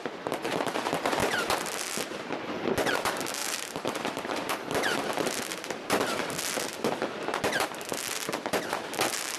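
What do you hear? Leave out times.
Fireworks rockets and firecrackers going off continuously in a dense, irregular barrage of bangs and crackling.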